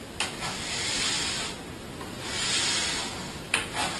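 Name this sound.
broom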